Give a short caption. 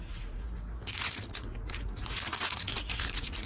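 Paper and a clear plastic sleeve being handled at a desk: crinkling, rustling and tearing in irregular bursts. A steady low hum runs underneath.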